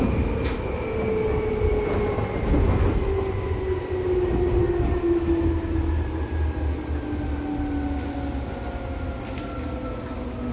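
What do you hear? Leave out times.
Seibu 2000 series electric train running, heard from inside the car: the whine of its field-chopper-controlled traction motors and gearing falls steadily in pitch as the train slows, over a low running rumble. Occasional sharp wheel clicks over rail joints.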